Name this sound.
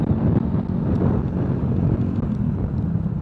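motorcycle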